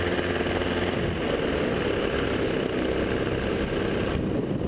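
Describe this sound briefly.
Top80 single-cylinder two-stroke paramotor engine and propeller running steadily in flight, its pitch drifting gently up and down.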